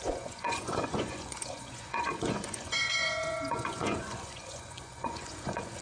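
Wooden spoon stirring thick sarson ka saag in a clay pot, knocking against the pot's sides about half a dozen times over a soft sizzle of cooking. A short bell-like chime rings about three seconds in.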